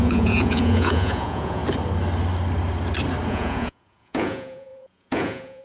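Light clicks and knocks of a plastic marking jig being handled on a steel block over a steady low hum. About three and a half seconds in, two sharp metallic taps about a second apart, each with a short ringing note, as a marking punch held in the jig is struck to mark hole positions on the steel Y roller block.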